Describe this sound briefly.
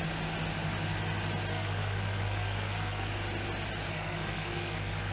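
Steady low hum of running factory machinery, with two steady low tones held throughout.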